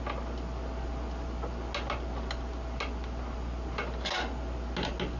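Scattered light clicks and taps of metal and plastic as a CPU heatsink is set back onto the processor in a Dell T320 server and its screws are taken up with a screwdriver. The clicks come irregularly, a few a second in places, with the loudest knock about four seconds in.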